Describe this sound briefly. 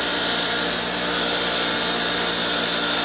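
Baldor bench grinder running, a rusty steel hammer head held against its wire-brush wheel to scrub off the rust. A scratchy hiss of wire on steel comes in two long stretches over the steady motor hum.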